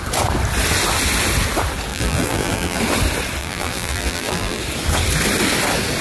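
Small waves washing on a pebble lakeshore, with wind rumbling on the microphone and footsteps crunching on the gravel about every half second.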